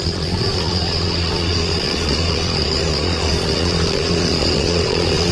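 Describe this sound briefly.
Steady outdoor background noise.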